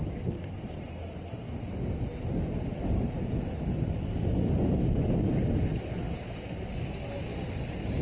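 Wind buffeting the microphone over the rolling noise of a mountain-coaster bobsled car running down its steel tube rails. It swells about four and a half seconds in.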